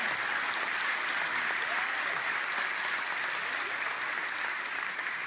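Audience applauding, with some voices calling out among the clapping.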